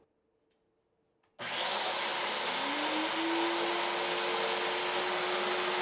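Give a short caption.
Festool Domino joiner cutting mortises in a maple board, with its hose-connected dust extractor running.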